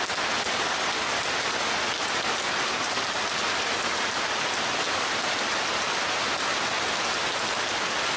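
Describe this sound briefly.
Heavy rain falling steadily on a metal roof: a dense even hiss with individual drops ticking sharply here and there. No thunder is heard.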